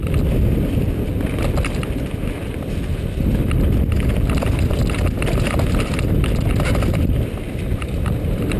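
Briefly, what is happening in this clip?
Mountain bike riding fast down leaf-covered dirt singletrack: wind rushing over the microphone, tyres rolling over dry leaves and the bike rattling and knocking over bumps.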